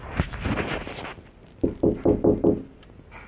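A click and a brief rustle, then five quick, ringing knocks on a hard surface close to the microphone, about five a second.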